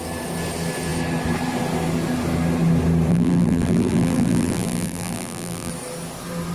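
Southern Class 171 Turbostar diesel multiple unit pulling out past the platform under power: its underfloor diesel engines drone with a low, steady note, loudest about two and a half to three and a half seconds in, then fading as the train draws away.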